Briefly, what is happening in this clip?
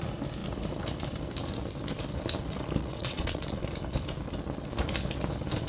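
Fire crackling, with irregular sharp pops and snaps over a steady low rumble.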